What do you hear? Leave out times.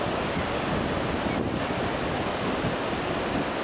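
Steady rush of surf washing onto a sandy beach, with some wind on the microphone.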